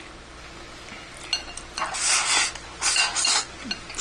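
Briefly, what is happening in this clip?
Chopsticks clicking and scraping against a ceramic rice bowl as egg-and-rice is shoveled into the mouth.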